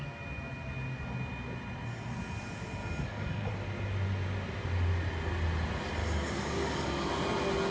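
NSW TrainLink H-set (OSCAR) electric intercity train running into the platform, growing louder as it nears. A low hum builds, a steady whine joins about two-thirds in, and short high-pitched squeals come three times.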